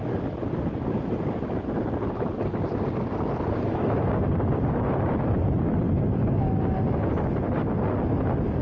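Wind rushing over the microphone of a moving motorcycle, mixed with road and riding noise, a little louder from about three and a half seconds in.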